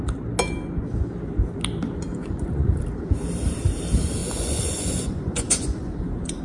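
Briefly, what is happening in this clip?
Close-miked chewing of mouthfuls of rice and mutton curry, with wet mouth clicks and small smacks.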